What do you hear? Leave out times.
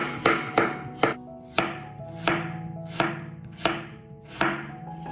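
Chef's knife slicing radishes on a wooden cutting board, each cut ending in a sharp knock of the blade on the board.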